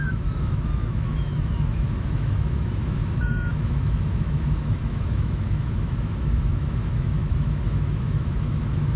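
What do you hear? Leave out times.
Steady rush of airflow inside the cockpit of a Sparrowhawk ultralight glider in flight.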